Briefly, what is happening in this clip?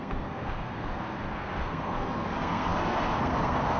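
A road vehicle passing by.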